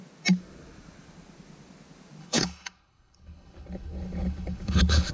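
Two sharp gunshots from a hunting gun about two seconds apart, the sound cutting out briefly after the second. Rustling and a few handling clicks from the gun follow near the end.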